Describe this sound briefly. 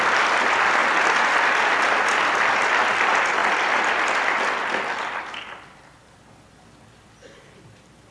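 Audience applauding.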